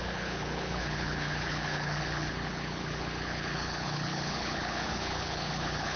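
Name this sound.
pressure washer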